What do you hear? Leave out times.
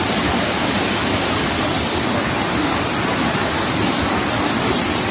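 Waterfall and rocky mountain stream rushing steadily, running high after heavy rain.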